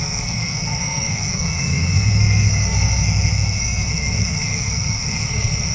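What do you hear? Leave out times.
Steady, high trilling chorus of night-singing insects.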